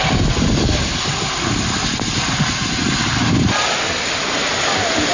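Steady hiss of a large fountain jet splashing into its basin, with wind rumbling on the microphone that stops abruptly about three and a half seconds in.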